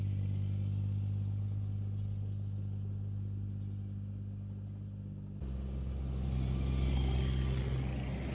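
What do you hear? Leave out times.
Vermeer CTX mini skid steer's engine running steadily and loud.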